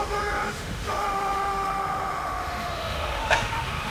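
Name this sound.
voice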